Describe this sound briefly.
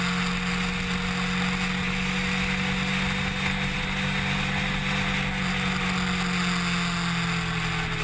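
Kawasaki Ninja motorcycle engine running at steady cruising speed.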